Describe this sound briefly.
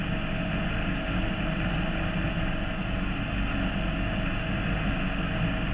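John Deere X728 garden tractor engine running steadily close up while the tractor drives along with a log held in its front grapple.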